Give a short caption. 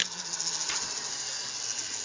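Pencil die grinder with a long-shank burr cutting into a port of a two-stroke motorcycle cylinder: a steady whine with harsh grinding.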